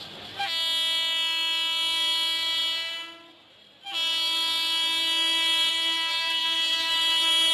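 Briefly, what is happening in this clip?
Electric locomotive's horn sounding a long, loud blast of several tones as an express train approaches at speed.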